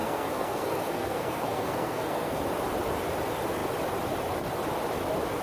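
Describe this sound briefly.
FlowRider sheet-wave machine: a steady rush of pumped water sheeting over the ride surface.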